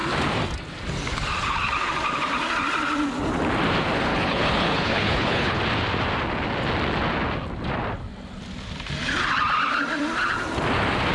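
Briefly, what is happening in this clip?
Electric go-kart with an Electro & Co motor on a 72-volt battery, launching and sliding: the motor's whine rises and falls, and the tyres squeal briefly several times.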